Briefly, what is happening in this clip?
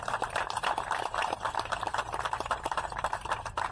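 Audience applauding.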